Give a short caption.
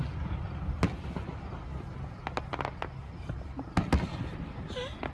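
Sharp pops or cracks, about six at uneven intervals.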